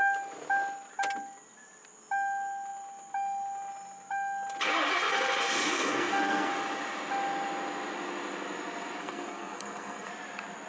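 Key clicking into the ignition of a 2004 Mercury Marauder, the dashboard warning chime dinging quickly four times and then three longer tones. About four seconds in, the 4.6-litre DOHC V8 starts right up, loudest at first and then settling down toward idle.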